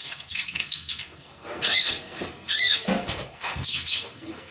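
Sunbird (kolibri ninja) calling in a cage: a string of short, sharp, high-pitched chirps and twitters, some rising and falling within each note.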